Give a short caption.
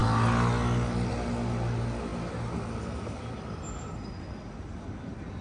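A motor vehicle driving past close by.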